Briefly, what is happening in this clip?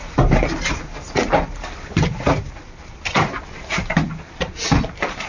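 Irregular footsteps, scuffs and small knocks on rubble-strewn brick stairs and floor.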